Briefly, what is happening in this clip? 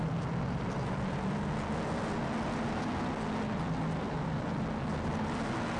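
In-car sound of a late model stock car's V8 running at low speed on a pace lap under caution, a steady low drone.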